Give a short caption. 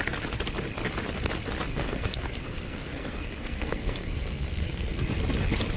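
Mountain bike riding down a grassy singletrack: a steady low rumble of tyres and air on the action camera's microphone, with frequent small clicks and rattles from the bike.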